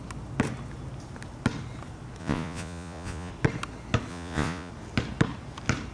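Basketball bouncing on asphalt: about a dozen sharp bounces at an uneven pace, several coming in quick pairs.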